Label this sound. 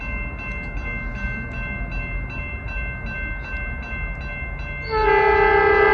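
train horn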